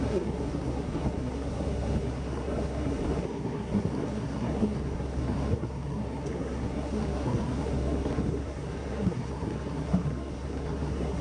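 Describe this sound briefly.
Passenger train running along the track at speed: a steady rumble and rattle with a constant hum, and a few louder knocks along the way.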